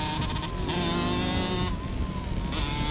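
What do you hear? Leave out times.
Quad (ATV) engine running under throttle as it rides, mixed with the engines of dirt bikes close ahead.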